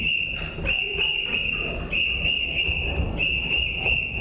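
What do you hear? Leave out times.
A whistle blown in about ten short blasts, one after another with brief breaks, keeping time for a group marching, with feet stamping underneath.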